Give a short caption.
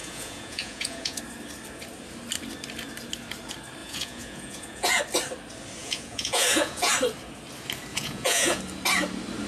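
Scattered small clicks and knocks.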